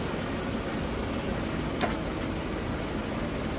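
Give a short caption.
JCB 3DX backhoe loader's diesel engine running steadily under hydraulic load as the backhoe digs and loads mud, with a few short clanks from the bucket and arm.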